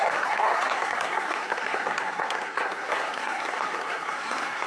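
A large crowd applauding, with dense irregular clapping that slowly dies down.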